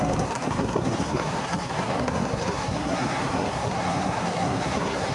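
Helicopter running on the ground, its rotor and engine making a loud steady noise with a faint steady hum underneath.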